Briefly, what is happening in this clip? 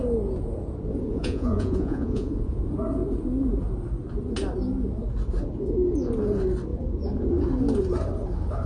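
Many pigeons cooing at once, low overlapping coos running on without a break, with a few sharp clicks now and then.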